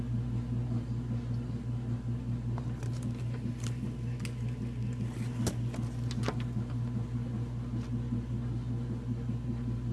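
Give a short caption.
A steady low hum throughout.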